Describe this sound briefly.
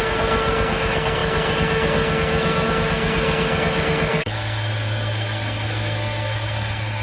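Tracked excavator's diesel engine running steadily with a strong steady high whine while it hoists the chain saw machine on its rail frame.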